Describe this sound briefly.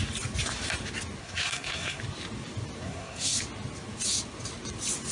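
A sheet of origami paper being handled and creased by hand: faint, irregular rustles and rubs as fingers slide over it and press the folds flat.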